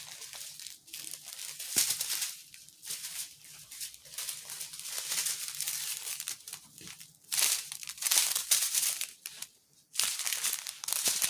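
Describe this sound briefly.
Small plastic bags of diamond painting drills being handled, crinkling on and off.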